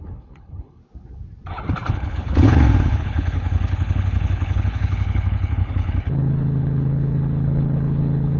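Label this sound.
motorcycle engine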